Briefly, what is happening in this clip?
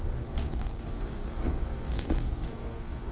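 A person chewing a mouthful of seaweed-wrapped rice, with scattered small clicks and soft low thumps.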